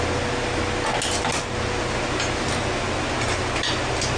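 Small metal parts and hand tools clicking and tapping on a workbench as trimmer pieces are picked up and set down: a few scattered sharp clicks, the loudest near the middle and a little before the end, over a steady background hiss.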